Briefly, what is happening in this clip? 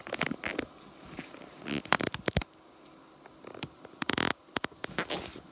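Irregular rustling, scratching and crackling of a hand petting a cat, rubbing its fur and the fabric beneath, in uneven bursts with sharp clicks.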